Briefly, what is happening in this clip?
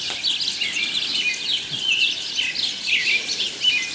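Small songbirds chirping steadily.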